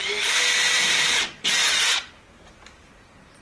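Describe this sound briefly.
Cordless drill driving a screw into the wooden door frame in two runs, a long one and a short one.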